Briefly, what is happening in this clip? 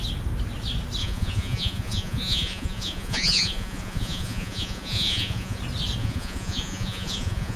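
Small birds chirping.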